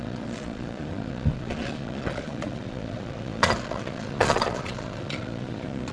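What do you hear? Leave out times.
Soup being made in a pot of boiling water, with vegetables going in. A steady low hum runs underneath.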